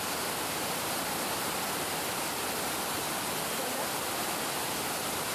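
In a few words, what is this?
waterfall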